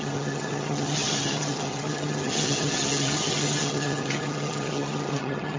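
Aerosol spray can of white surfacer primer hissing for about three seconds and stopping sharply, over the steady running of a waterfall spray booth's water curtain and exhaust fans.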